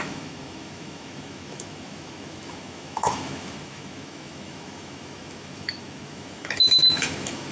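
Small sharp clicks and taps of items being handled on a work table, with a louder cluster of clicks and a short high-pitched beep about seven seconds in.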